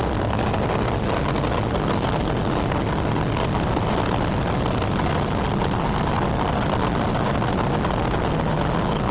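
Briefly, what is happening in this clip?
MBTA Red Line subway train running through a tunnel, heard from inside the car: a loud, steady rumble of wheels on the rails.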